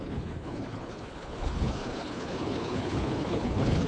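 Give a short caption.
Sea waves washing against breakwater rocks, with wind buffeting the microphone.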